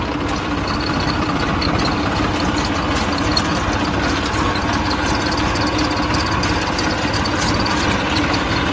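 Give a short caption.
Farm tractor's diesel engine running steadily, heard from on board the tractor.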